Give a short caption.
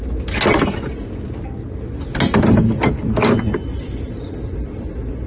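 Metal tools and engine parts clinking and clanking as they are handled, in short sharp knocks that come a few at a time with pauses between, over a steady low hum.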